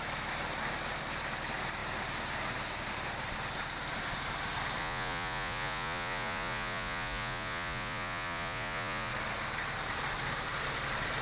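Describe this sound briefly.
Motorised corn sheller running steadily under load: its small engine drones while the threshing drum strips the cobs, and a steady stream of shelled corn kernels pours out of the chute with a hiss.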